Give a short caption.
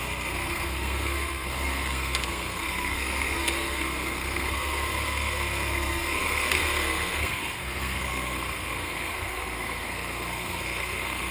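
Racing go-kart's small engine running hard as the kart laps an indoor track. Its pitch slowly rises and falls with the throttle through the corners, over a steady rush of wind and tyre noise.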